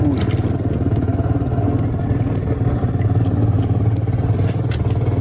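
Small boat engine running steadily at an even speed, a loud low hum with a fast regular beat and a few light clatters on top.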